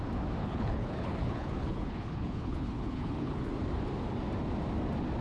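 Surf washing onto a sandy beach with wind on the microphone: a steady rushing noise with a low, fluttering rumble.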